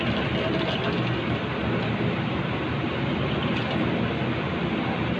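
Ice cubes pouring from a refrigerator's ice dispenser and clattering into a stainless-steel tray in a steady, continuous rattle, the dispenser being tested.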